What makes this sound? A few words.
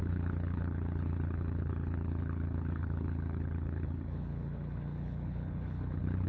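motorcycle engine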